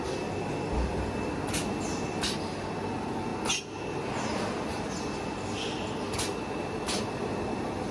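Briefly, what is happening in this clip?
Paper cutlery molding machines running.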